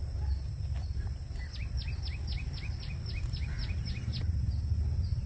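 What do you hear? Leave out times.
Rural outdoor ambience: a steady high insect drone, with birds chirping in short rapid series at intervals. Under it runs a low rumble of scratching and handling as a whole katla fish is scaled by hand.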